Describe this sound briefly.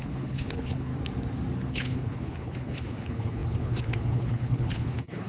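Hands squeezing and poking clear green slime, making scattered sticky clicks and pops over a steady low hum.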